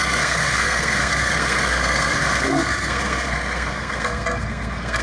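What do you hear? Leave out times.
Engine of a small self-loading concrete mixer truck running steadily while its loading bucket works a gravel pile and lifts.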